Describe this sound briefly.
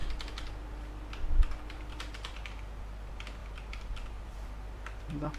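Typing on a computer keyboard.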